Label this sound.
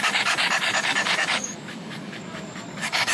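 panting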